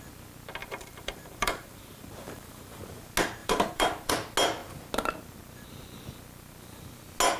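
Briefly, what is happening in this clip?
Metal clinks and taps from hand tools and parts, in scattered clusters with quiet pauses between, as a dirt bike's rear shock absorber is fitted to its bottom mount with its bushings.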